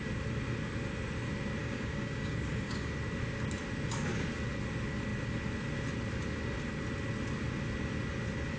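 Steady mechanical hum with a faint high whine, over which a small wrench makes a few light metal clicks on the wiper basket's hub nuts, the loudest a little over four seconds in.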